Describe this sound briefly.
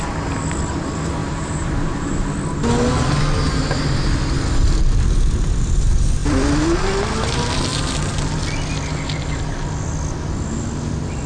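Electric bike motor whining with a steady hum.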